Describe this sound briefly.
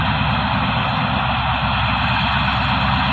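Alsthom 4303 diesel-electric locomotive's engine running steadily as it pulls a passenger train slowly away from the station.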